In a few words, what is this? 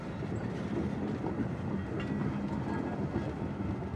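steam train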